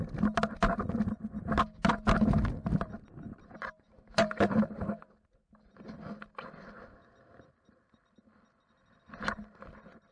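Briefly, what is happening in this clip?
Dry soil being dug and handled in a fresh hole: scraping, crunching and sharp knocks. There are two long bouts.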